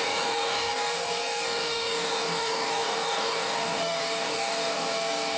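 Straight die grinder with an abrasive disc running at steady high speed, a constant whine over a hiss of the disc working rust and paint off the edge of a car's wheel arch. It cuts off right at the end.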